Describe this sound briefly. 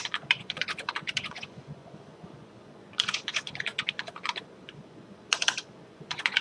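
Typing on a computer keyboard: quick runs of keystrokes separated by short pauses.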